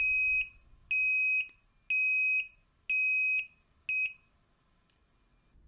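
Built-in buzzer of a PATLITE SL08-M1KTB-Y signal beacon sounding a loud, high-pitched intermittent beep: about half-second tones once a second, five in all, the last one cut short, as the buzzer wire is connected to common.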